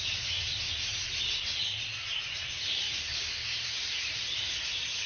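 Steady background chatter of a flock of budgerigars, a continuous high warbling haze with no single call standing out, over a low rumble.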